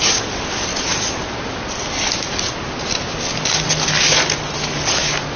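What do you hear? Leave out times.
Soft, on-and-off rustling and crinkling of thin paper napkins being picked up, unfolded and laid down.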